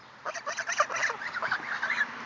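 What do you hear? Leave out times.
Several domestic geese calling.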